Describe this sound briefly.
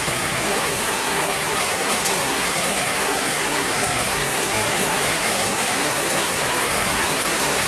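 Heavy rain pouring steadily onto a paved street and parked cars, with a few sharp drop ticks now and then.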